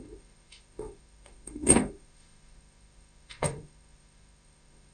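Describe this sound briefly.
Steel tweezers picking up and setting down small brass lighter parts on a wooden tabletop.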